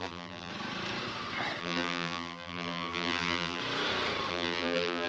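Motorcycle engine revving hard for a wheelie. Its pitch climbs and drops about two seconds in, then again, louder, near the end.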